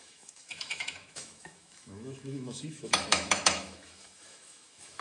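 Metal door latch and handle being worked by hand: scattered clicks, then a quick run of four or five sharp metallic clicks about two and a half seconds in.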